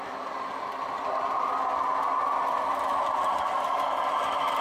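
Piko model of a class 612 Regio-Swinger diesel railcar running on the layout, its ESU sound decoder playing the diesel engine sound from the model's small speaker. It grows steadily louder from about a second in as the model approaches, mixed with the running noise of the model on the track.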